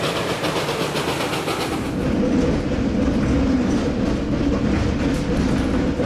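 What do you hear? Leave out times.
Steam-hauled freight train: Western Maryland 2-8-0 steam locomotive 734 working past with its freight cars rolling and clattering over the rails.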